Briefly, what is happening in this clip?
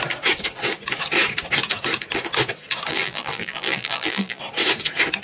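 Eating noises from food shovelled quickly off a plate held at the mouth with chopsticks.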